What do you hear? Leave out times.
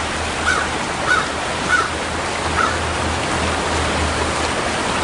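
Waterfall's steady rush of falling water.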